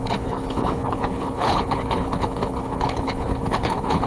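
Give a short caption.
Wooden colored pencils clicking and tapping against each other as a bunch of them is handled and pushed into a felt pencil pouch.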